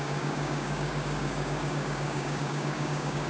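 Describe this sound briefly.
Quadcopter drone motors and propellers giving a steady, unchanging hum.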